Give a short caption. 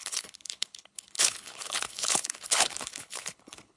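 A trading card pack's foil wrapper being torn open and peeled back by hand.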